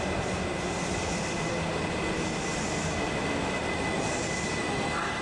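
Tokyo Metro 6000 series subway train running into an underground station platform, a steady loud rumble of wheels on rail with a thin steady high tone over it.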